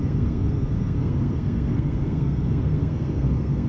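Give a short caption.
Cockpit noise of an ATR 72-600 turboprop airliner on final approach: the steady low drone of its two Pratt & Whitney PW127M turboprop engines and propellers, with a constant low hum and no change in power.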